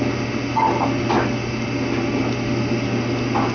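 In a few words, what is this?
puppy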